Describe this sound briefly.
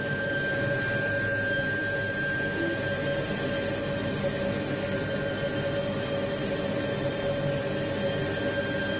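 CNC milling machine's spindle running steadily as it mills an insole out of a blank: a constant whine of several steady tones over an even mechanical rush.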